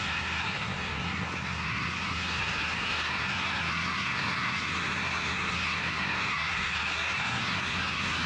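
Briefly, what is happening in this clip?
Old tractor's engine running as it works with a front-end loader, a steady drone whose pitch shifts slightly as it moves.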